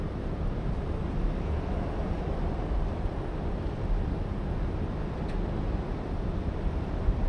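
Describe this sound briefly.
Heavy rotator tow truck's diesel engine running with a steady low rumble, kept running to power the boom holding up a leaning box truck.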